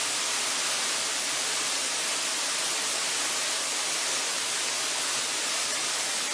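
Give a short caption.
Cockpit noise of an AeroTrek A240 light sport aircraft in flight.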